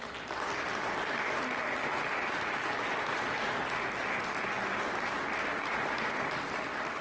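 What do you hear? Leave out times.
Audience applauding.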